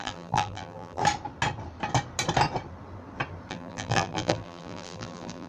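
Aluminium mess-tin pan with a folding handle being handled and set down on a gas burner's iron grate: a dozen or so irregular sharp metallic clinks and knocks, which stop about a second before the end.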